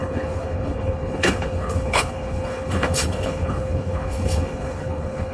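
A few sharp knocks and clacks, the loudest about one and a half seconds in and two more within the next two seconds, over a steady hum.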